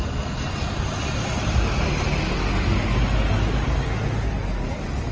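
Street traffic noise: a steady, even hum of road vehicles with a strong low rumble.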